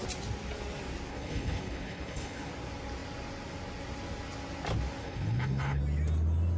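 A Toyota Hiace camper van on the move: steady low road and engine rumble, with a thump about four and a half seconds in and a steady low hum over the last two seconds.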